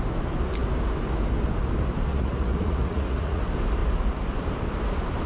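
Steady rush of river water running over stones, with wind rumbling on the microphone.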